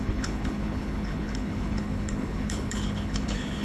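Scattered light metallic clicks and taps as cylinder base nuts and washers are fitted by hand onto the studs, over a steady low hum.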